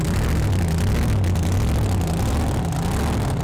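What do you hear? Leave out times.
Supercharged drag racing car engines revving hard and running at high revs, loud and unbroken.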